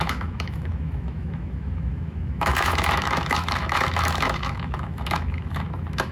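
Ice cubes and a die-cast toy car knocking against each other and against a plastic tub as the car is moved through ice water, giving a run of light clicks with a little sloshing. The clicking gets busier about two and a half seconds in.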